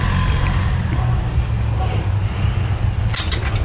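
Steady low rumble, with a few sharp metallic clicks near the end as a chain-link gate is handled.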